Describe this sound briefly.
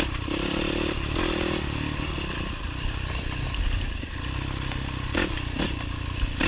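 Motorcycle engine running with the throttle rising and falling, mixed with steady clattering and scraping knocks throughout.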